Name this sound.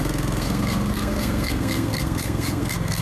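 coconut scraping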